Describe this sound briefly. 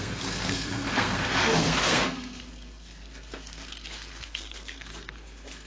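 Freight wagons rolling through a railway shunting yard.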